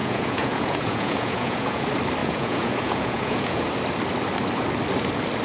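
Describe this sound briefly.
Hot tub water bubbling and churning steadily, with a few faint knocks now and then.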